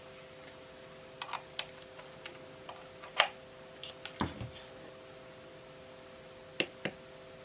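Small plastic clicks and knocks from handling a USB cable and power bank: a USB plug pushed into its port, a sharp click about three seconds in, a duller knock about a second later, and two quick clicks near the end, over a faint steady hum.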